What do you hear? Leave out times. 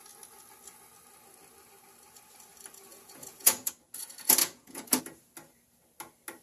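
Yamaha KX-400U cassette deck.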